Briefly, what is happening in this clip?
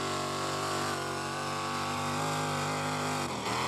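Mud-bog truck engines revving hard under load through deep mud. The pitch climbs steadily.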